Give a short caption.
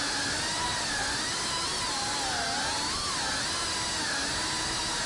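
Tiny whoop FPV quadcopter's small motors and propellers whining steadily, the pitch constantly rising and falling as the throttle changes.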